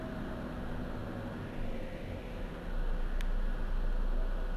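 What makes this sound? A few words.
bus engine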